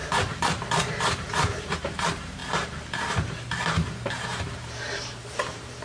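Chef's knife slicing a garlic clove thin on a cutting board: a run of short taps of the blade on the board, about three a second, thinning out after about four seconds.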